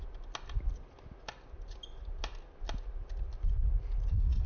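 Scattered light clicks and taps of a small screwdriver working on a circuit board inside a plastic housing, with low bumps from the housing being handled.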